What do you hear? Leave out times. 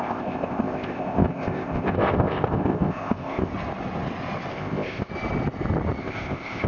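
Mi-2 helicopter's twin turboshaft engines and main rotor running as it comes in low, hovers and sets down, growing louder.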